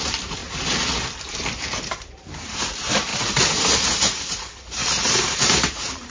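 Clear plastic bag crinkling and rustling as it is handled and pulled off a mannequin head, in uneven bursts with two brief lulls.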